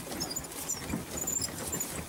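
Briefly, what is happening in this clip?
A horse-drawn carriage on the move behind a trotting horse.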